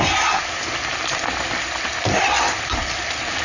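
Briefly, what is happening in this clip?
Tteokbokki simmering in thick red sauce in a pan: a soft, steady bubbling hiss.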